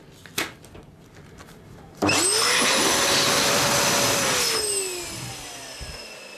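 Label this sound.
balloon pump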